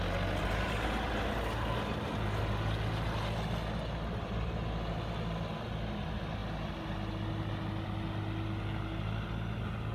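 Diesel engine of a 2002 JCB 530-70 telehandler running steadily under light throttle as the machine drives off.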